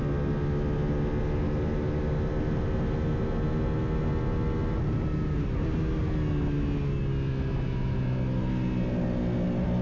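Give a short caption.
Suzuki SV650 race bike's V-twin engine running hard at high revs, with wind rushing over the bike-mounted camera.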